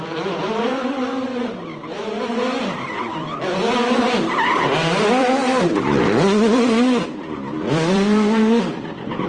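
Hyundai i20 WRC rally car's 1.6-litre turbocharged four-cylinder engine revving hard and dropping back again and again, about once a second, with its tyres skidding.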